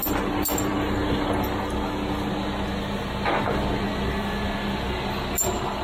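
Diesel engine of a Caterpillar telehandler running steadily at low revs as the machine backs away, with a few sharp clinks and knocks near the start, about halfway through and near the end.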